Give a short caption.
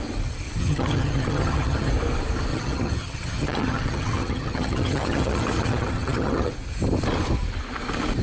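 Mountain bike ridden fast down a dirt and gravel enduro trail, heard from a camera mounted on the handlebars: a steady, loud rumble and rattle of tyres and bike over the rough ground, with a few brief dips in level.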